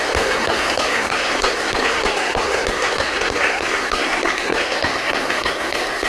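Congregation applauding, with one person's louder claps close by at about three a second over the crowd's steady clapping.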